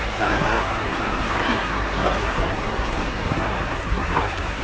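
Steady wash of wind and small waves lapping in shallow sea water, with no distinct events.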